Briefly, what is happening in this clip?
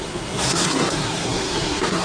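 Automatic flat-surface labelling machine running.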